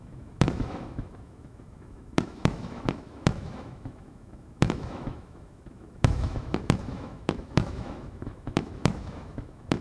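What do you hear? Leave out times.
Aerial firework shells bursting one after another, each a sharp bang trailing into a rolling echo, some coming in quick clusters of two or three.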